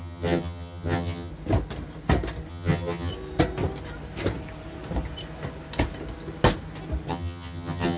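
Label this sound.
footsteps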